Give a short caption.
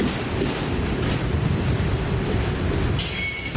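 Norfolk Southern freight train's autorack cars rolling past with a steady heavy rumble of steel wheels on rail.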